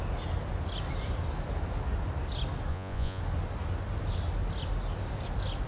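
A small bird chirping over and over, short high falling chirps about every half second, over a steady low rumble of outdoor background noise.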